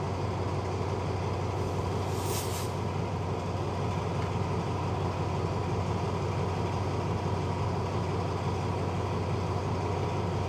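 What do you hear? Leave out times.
Alsthom diesel-electric locomotive idling steadily at a standstill, a low engine hum with a steady whine.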